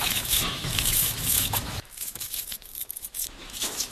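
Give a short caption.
Fibrous wild kudzu root being torn apart lengthwise by hand, its strands splitting with a dense, crackly tearing sound.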